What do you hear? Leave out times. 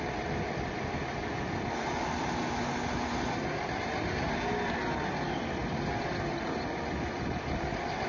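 Cat 926M wheel loader's diesel engine running steadily while the lift arms and coupler are worked.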